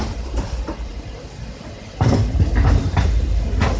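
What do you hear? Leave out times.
Train coach running over the tracks at the approach to the station, heard from its open doorway: a steady low rumble of wheels on rail, broken by sharp clacks and knocks as the wheels cross rail joints and points.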